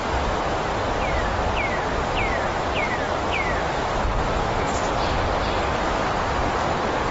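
A bird calling: a run of five short whistled notes, each falling quickly in pitch, about two a second, over a faint steady background hiss.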